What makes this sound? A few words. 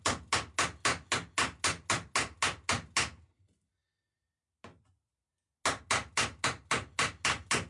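hammer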